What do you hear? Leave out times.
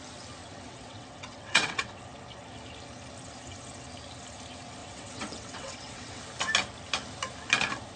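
Dark sauce simmering and reducing in a frying pan.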